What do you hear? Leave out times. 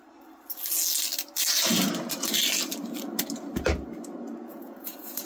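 A kitchen knife cutting into an onion and knocking on a cutting board, with scattered sharp clicks.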